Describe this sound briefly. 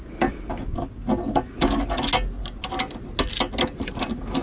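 Irregular clicks, taps and light rattles of a dashboard phone mount's parts being fitted together and adjusted by hand.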